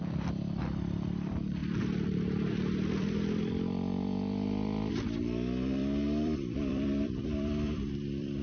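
Yamaha YFZ450R sport quad's engine under hard throttle. Its pitch climbs steadily through the middle, dips sharply, then climbs again in short steps, over a rush of wind noise.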